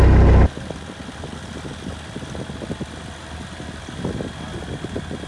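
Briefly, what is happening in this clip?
Engine and travel noise heard from inside a vehicle crossing lake ice: a loud, steady low rumble.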